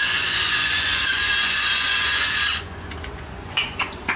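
Battery-powered electric salt mill grinding salt, a steady motor whine that cuts off suddenly a little under three seconds in. A few short clicks and knocks follow.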